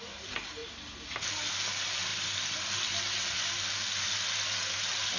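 Two sharp knocks of a chef's knife slicing red bell pepper on a cutting board, then, about one and a half seconds in, steady sizzling of pork chunks frying in oil in a pan.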